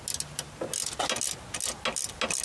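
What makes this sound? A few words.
ratchet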